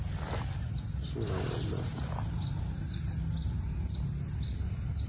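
Bird chirps: short, descending notes repeated about twice a second, over a steady high hiss and a low rumble.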